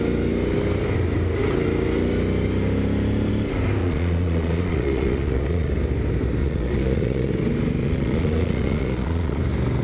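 Honda NC750X parallel-twin engine running under way, its revs rising and falling as the rider works the throttle through the bends. Wind rushes over the bike-mounted microphone.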